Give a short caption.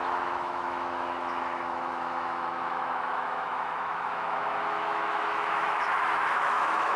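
Road traffic: vehicles passing.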